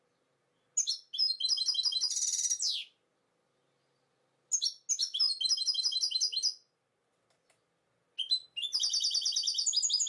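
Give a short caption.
European goldfinch singing.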